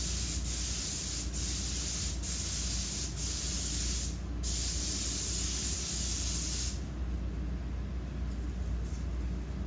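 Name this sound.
spray gun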